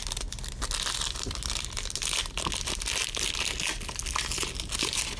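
Plastic-foil wrapper of a football trading-card pack crinkling and tearing as it is ripped open and handled; the crackling stops shortly before the end.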